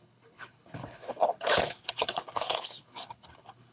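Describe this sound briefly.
A Panini Absolute Baseball card box and its foil card packs being torn open and crinkled by hand. The tearing and rustling comes in repeated bursts.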